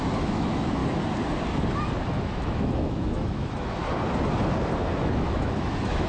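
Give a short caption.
Surf breaking and washing up on a sandy beach, with wind buffeting the microphone in a steady low rumble.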